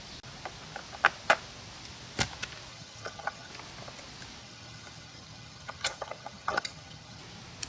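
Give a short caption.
Scattered sharp metallic clicks and clinks of chainsaw parts being handled as the bar, chain and clutch drum come off a Poulan chainsaw to replace its worn-out drive sprocket.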